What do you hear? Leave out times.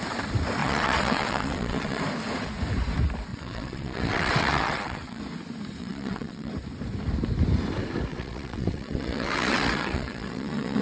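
Wind buffeting the microphone while skiing downhill.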